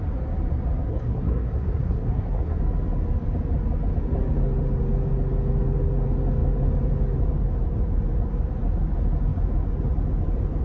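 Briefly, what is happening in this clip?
Ford F-150's 5.0 V8 with a Corsa Extreme exhaust cruising at freeway speed, heard from inside the cab: a steady low rumble of exhaust and road noise, without drone.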